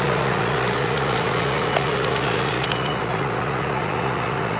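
Steady low engine hum with an even, unchanging pitch over a background rush of noise. A couple of faint ticks come about two and three seconds in.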